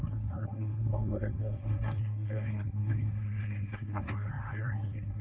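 Car engine running steadily at low road speed, heard from inside the cabin as an even low drone, with quiet talk over it.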